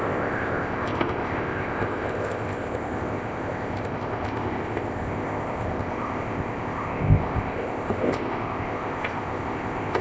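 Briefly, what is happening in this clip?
Riverside night ambience.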